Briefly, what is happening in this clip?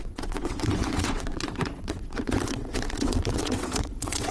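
Wrapping paper crinkling and rustling as hands fold it around a cardboard box and press down the creases, in a run of irregular crackles.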